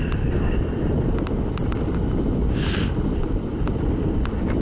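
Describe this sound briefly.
Motorcycle ride noise: a steady, loud low rumble of wind buffeting the microphone together with engine and road noise.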